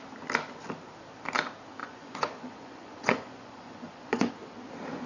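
Small plastic mini speed-stacking cups clacking as they are taken down from a pyramid and nested into stacks on a wooden tabletop: about eight sharp, irregularly spaced clicks, the loudest a little past two and a half seconds in, then a short soft scrape near the end.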